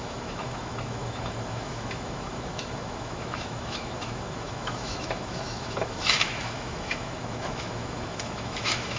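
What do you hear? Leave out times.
Small metal clinks of bolts, nuts and spacers being handled and threaded by hand into a driveshaft's U-joint flange: a few scattered sharp clicks.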